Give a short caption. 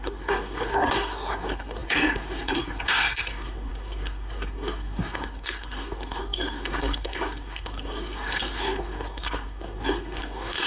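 Close-miked eating sounds: steady chewing broken by loud, crisp crunching bites.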